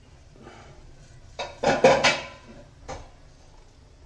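A short clatter of sharp metal knocks about two seconds in, then one lighter knock a second later: handling noise of the aluminium pot on the gas stove.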